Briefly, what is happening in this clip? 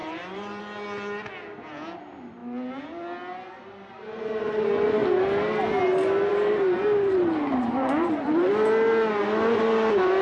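Ape Car Proto three-wheeler with a swapped-in Honda 600cc engine, revving high and dropping back over and over as it is pushed through a cone slalom.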